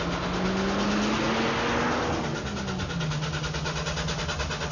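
Narrow-gauge steam locomotive chuffing steadily at about three to four beats a second as it hauls its train. A road vehicle passes about two seconds in, its engine note rising and then dropping in pitch.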